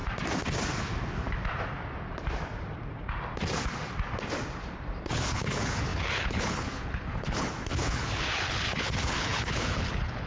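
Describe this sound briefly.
Fireworks display: aerial shells launching and bursting in a rapid, near-continuous barrage of booms and crackles.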